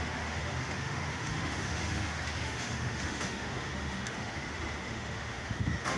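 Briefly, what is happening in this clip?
Steady road traffic.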